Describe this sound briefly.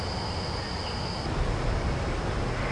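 Insects trilling steadily at several high, even pitches over a low outdoor rumble.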